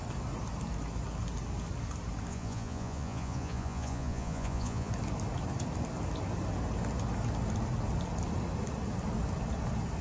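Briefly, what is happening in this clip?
Birdbath fountain jet spraying and water droplets pattering steadily into the shallow bowl, with a low rumble underneath.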